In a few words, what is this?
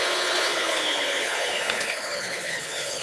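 drill bit sharpener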